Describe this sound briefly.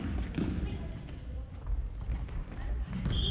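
Family badminton play in a gym hall: repeated sharp hits of the short rackets on the shuttle and footsteps on the wooden floor, with a few brief high shoe squeaks. People's voices carry through the hall in between.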